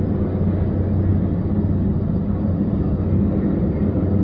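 Helicopter running steadily overhead, a continuous low drone from its rotor and engine, as it hovers on a long-line lift.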